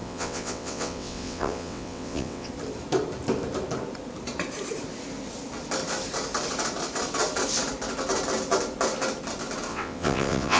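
Hands rubbing and scratching a tabby cat's fur with long fingernails: an irregular run of rustling and small scratching clicks, with a louder scrape near the end.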